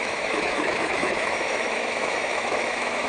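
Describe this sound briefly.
Electric hand blender fitted with a chopper bowl, its motor whirring steadily as the blade grinds fresh coriander, garlic, ginger and onion into a coarse green paste.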